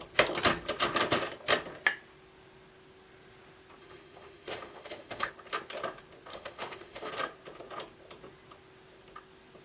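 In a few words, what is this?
hacksaw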